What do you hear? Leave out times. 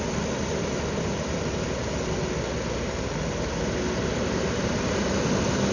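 Diesel engine of a 2005 International 4300 knuckle-boom truck running as the truck drives.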